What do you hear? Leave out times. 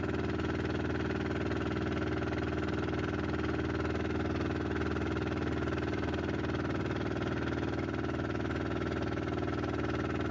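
Outrigger fishing boat's engine running steadily under way, holding one unchanging pitch throughout.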